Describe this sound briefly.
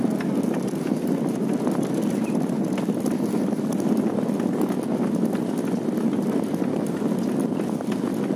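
Steady rushing wind on the microphone and road rumble from riding along a paved road, with faint clicks and rattles throughout.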